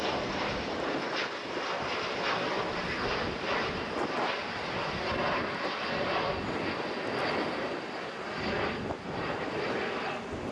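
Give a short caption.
An Amtrak GE P42DC Genesis diesel locomotive hauling a passenger train as it approaches, its engine running loud and steady.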